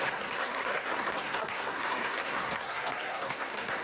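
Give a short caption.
Audience applauding.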